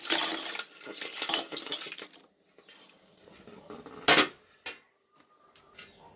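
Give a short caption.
Boiled crabs being scooped out of a metal cooking pan into another vessel: shells clattering and scraping against the metal in repeated bursts.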